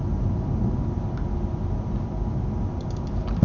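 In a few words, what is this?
computer keyboard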